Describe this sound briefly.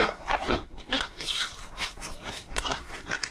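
Close-miked biting and chewing of a block of coloured frozen ice: many sharp, irregular crunches as chunks are bitten off and crushed between the teeth.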